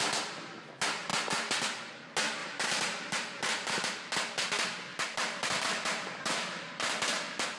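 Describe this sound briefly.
A string of firecrackers going off.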